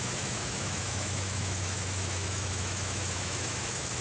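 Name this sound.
rain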